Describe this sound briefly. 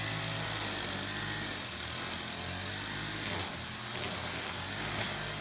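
Gas string trimmer engine running.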